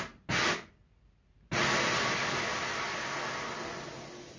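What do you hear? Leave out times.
Nitrous purge valve on a drag car's nitrous kit.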